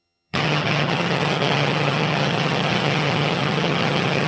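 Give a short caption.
Light aircraft's piston engine and propeller droning steadily, heard inside the cabin with a loud rushing hiss of air.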